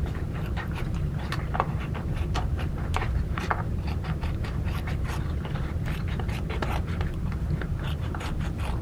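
Scissors snipping through a paper plate in faint, short, irregular cuts, over a low steady room hum.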